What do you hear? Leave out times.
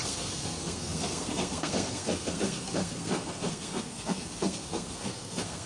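Steam-hauled passenger train running, heard from a carriage window: the wheels click and clatter over the rail joints under a steady rushing noise.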